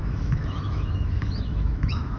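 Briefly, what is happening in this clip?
Scattered short bird chirps over a steady low background rumble.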